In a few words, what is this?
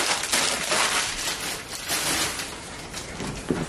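paper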